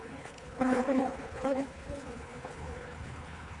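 Honeybees buzzing in a steady drone from an opened hive, swelling louder for a moment about a second in.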